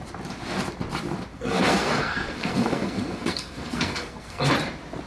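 Handling noise from a padded fabric Ready Rig bag being fetched and carried: rustling cloth with scattered knocks and bumps. There is a sudden knock right at the start, a burst of rustling about one and a half seconds in, and sharper knocks around three and a half and four and a half seconds in.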